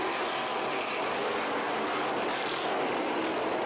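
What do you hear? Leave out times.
Sprint cars racing on a dirt oval, engines running hard in a steady, dense engine noise with no letup.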